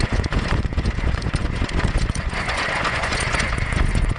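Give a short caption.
Axial Deadbolt 1/10-scale RC crawler driving over grass and dirt, heard from a camera mounted on the truck: a steady rattle and bumping from the chassis and drivetrain over a low rumble, with the electric motor's whine.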